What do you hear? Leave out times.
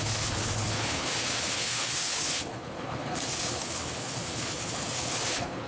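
Steady hiss of a cutting head working sheet metal and spraying sparks.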